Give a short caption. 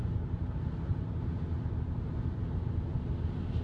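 Steady road and engine rumble heard inside a car's cabin at motorway speed.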